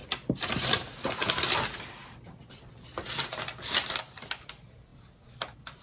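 Tissue paper and gift wrap being handled, crinkling and rustling in short crackly bursts. The bursts are busiest in the first two seconds, come again briefly around the middle, then thin out.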